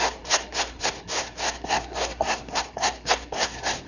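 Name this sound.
shoe brush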